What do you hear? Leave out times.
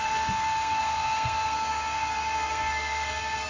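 Electric lift motor of a toy hauler's power chair-and-bed lift running steadily, raising the chairs on their lift arms: a constant whine over a low hum.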